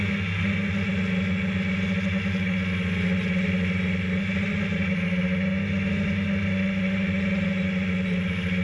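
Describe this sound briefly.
Electric motors and propellers of a hovering multirotor RC drone, heard from the camera mounted on its frame: a loud, steady hum with a strong low tone that holds its pitch.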